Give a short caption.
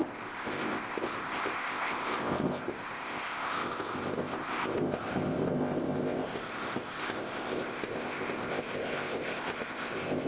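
Diesel engine of a Ford tractor running steadily under heavy load, pulling an eight-furrow semi-mounted Dowdeswell plough through the soil.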